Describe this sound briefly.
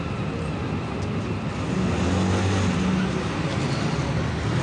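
Road traffic at a busy city junction: double-decker buses, a taxi and cars driving past over a steady low rumble.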